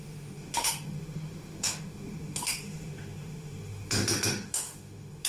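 Metal spoon clicking against a metal bowl and pan rim while syrup is ladled out: single sharp clinks about a second apart, then a quick run of several clinks a little past three and a half seconds in.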